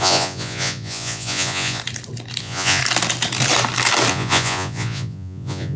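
Foil wrapper of a Panini Select basketball card pack being torn open and crinkled by hand, a series of rustles and rips with the loudest tear past the middle.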